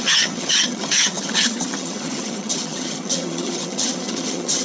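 Gloved hands twisting the threaded cap onto a Mishimoto oil catch can, giving short rasping strokes about two a second. The strokes fade out about one and a half seconds in, leaving a few fainter rubs over a low steady hum.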